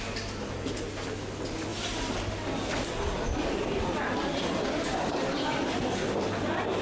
Sofia Market Walk
Walk over the Sofia Market, starting in a hall with playing children, stopping once and again for listening to chats by people meeting each other.
Sofia, Bulgaria, 5 April 2011